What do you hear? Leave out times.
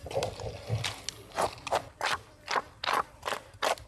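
A knife cutting through the belly cavity of a large fish being gutted.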